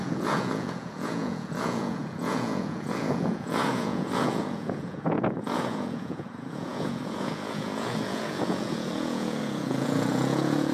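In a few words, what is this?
kart engine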